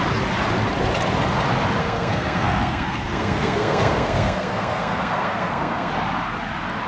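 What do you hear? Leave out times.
John Deere tractor's diesel engine running steadily under load while pulling a plough through the soil, a continuous dense rumble.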